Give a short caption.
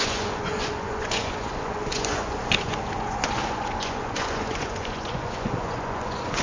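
Aerosol spray-paint cans hissing in short bursts against a concrete wall, repeated many times, over a steady background hum.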